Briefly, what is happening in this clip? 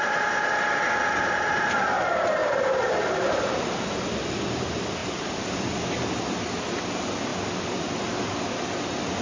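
Colton single-arm sigma-blade paste mixer's electric drive running with a steady whine.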